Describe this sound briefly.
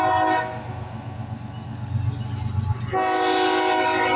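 Kansas City Southern diesel freight locomotive's multi-chime air horn sounding for a road crossing.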